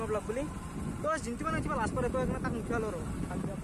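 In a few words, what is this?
vehicle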